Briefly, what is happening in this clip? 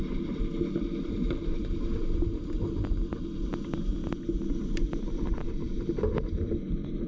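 Boat engine heard underwater: a steady low hum with a throbbing undertone, carried through the water, with scattered sharp clicks over it.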